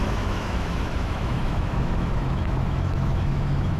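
Road traffic on a city street: a steady rumble of cars passing with a low engine hum.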